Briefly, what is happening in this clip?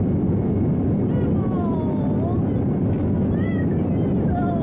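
Steady cabin noise of an airliner, heard from a window seat: the even noise of the jet engines and airflow, with people talking under it.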